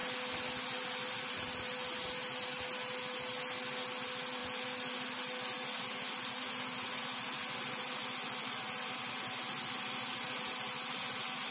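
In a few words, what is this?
CNC router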